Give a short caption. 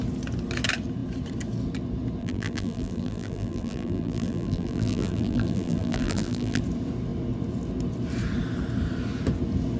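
A steady low rumble throughout, with scattered small clicks and taps as the plastic shell halves of a Logitech Anywhere 3 mouse are handled, pressed together and screwed shut with a small screwdriver.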